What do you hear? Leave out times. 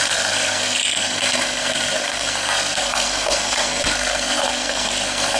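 Warthog cropping and chewing grass.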